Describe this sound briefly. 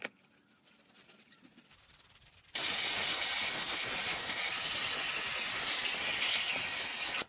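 Stiff detailing brush scrubbing foamed cleaner into a car door panel.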